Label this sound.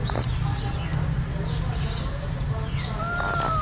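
birds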